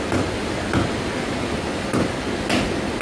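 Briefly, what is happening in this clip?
About a dozen sharp knocks, irregularly spaced and partly in quick clusters, as a hand tool strikes the rocky ground, over a steady background hiss.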